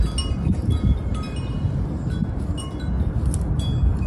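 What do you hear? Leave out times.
Wind chimes tinkling irregularly, many short clear ringing notes, over a steady low rumble.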